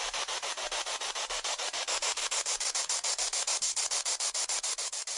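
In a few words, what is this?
spirit box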